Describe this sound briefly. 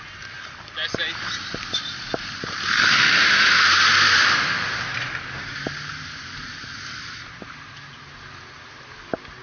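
A body-worn action camera's microphone picks up rustling and a run of short knocks and clicks as it moves against clothing.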